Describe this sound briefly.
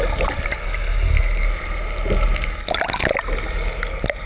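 Camera microphone plunged into seawater.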